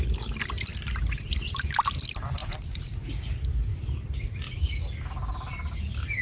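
Water sloshing and squelching as hands knead and wring raw pig intestines in a bowl of water, stopping about three seconds in. Birds chirp faintly afterwards.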